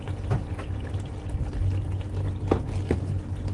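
Tomato meat sauce simmering in a pot, a faint steady bubbling with small pops. Two light clicks a little past two and a half seconds in.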